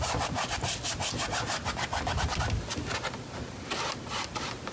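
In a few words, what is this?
paintbrush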